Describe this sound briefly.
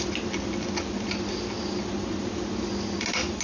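Lock pick and tension tool working the pins of a pin-tumbler challenge lock built from a Master Lock 6835.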